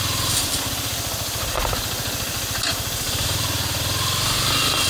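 Yamaha R15 V3's 155 cc single-cylinder engine running steadily at low revs as the motorcycle is ridden slowly over rough ground, with two sharp knocks about two and three seconds in.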